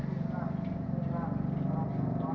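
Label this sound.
engine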